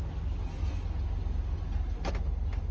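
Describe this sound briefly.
Car idling, heard from inside the cabin as a steady low rumble, with a few sharp clicks and knocks.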